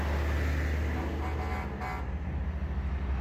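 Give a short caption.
Diesel engines of big-rig semi trucks passing close by one after another in a slow convoy, with a deep engine hum that shifts as each truck goes by and steady tyre noise on the road.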